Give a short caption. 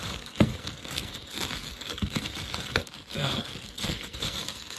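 Package wrapping being crinkled and pulled open by hand: irregular crackling and rustling with a few sharp clicks.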